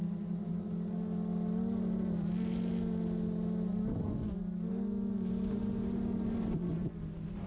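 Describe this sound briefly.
Quadcopter drone's propellers whirring in a loud, steady hum.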